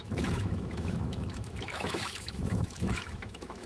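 Wooden oars working in the water as a small rowboat is rowed, their blades stirring and dripping water, with wind noise on the microphone.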